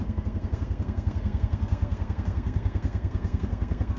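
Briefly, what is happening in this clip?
2021 Royal Enfield Himalayan BS6's 411 cc single-cylinder four-stroke engine idling, with a steady, fast, even pulse.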